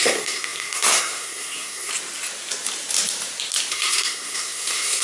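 Clear plastic wrap crinkling and rustling as it is peeled off a cardboard watch box, with a sharp snap about a second in and scattered faint crackles after.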